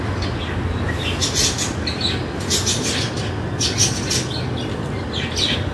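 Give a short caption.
Birds chirping, many short high calls coming in quick clusters, over a low steady hum.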